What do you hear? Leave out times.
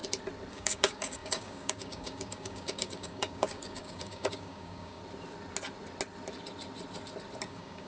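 Kitchen knife chopping garlic cloves on a thin plastic cutting board: irregular sharp taps and clicks, often in quick clusters, over a faint steady hum.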